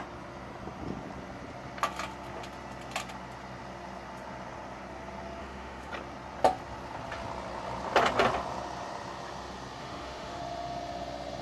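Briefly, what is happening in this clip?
Yanmar B50W wheeled excavator's diesel engine and hydraulics working steadily, with a whine from the hydraulics, while soil is dug and dumped.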